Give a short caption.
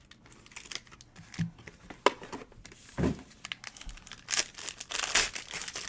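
A 2020 Topps Inception box and its foil-wrapped pack being opened by hand: foil and plastic crinkling and tearing, with scattered taps and scrapes of cardboard.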